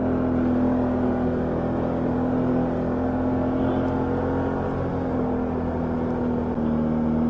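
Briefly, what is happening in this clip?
Can-Am ATV's V-twin engine running under throttle.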